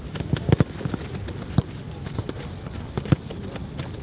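Footballs being kicked in a passing drill on a grass pitch: a series of sharp thuds at irregular intervals. The loudest comes under a second in, with clear ones again near two seconds and just past three.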